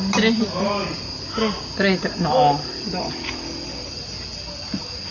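Crickets chirring steadily in a high, unbroken tone, with a single sharp click about half a second in and a few brief murmured words in the first three seconds.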